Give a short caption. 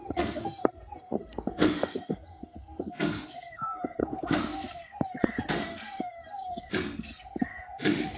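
Domestic hens clucking and chicks peeping while they forage.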